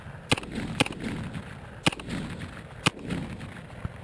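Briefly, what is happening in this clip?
AR-15 pistol firing Russian steel-cased ammunition.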